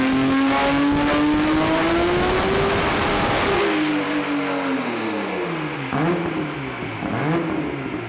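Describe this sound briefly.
Nissan GT-R engine run at full throttle on a chassis dynamometer, pulling up through the gears: the pitch climbs and drops at four quick shifts.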